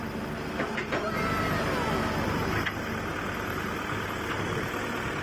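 Excavator's diesel engine running steadily under hydraulic load as the bucket lifts a tyre, with a few short knocks and a smooth falling whine about a second in.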